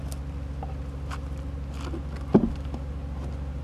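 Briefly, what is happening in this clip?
Japanese honeybees buzzing in a steady low hum around the box hive.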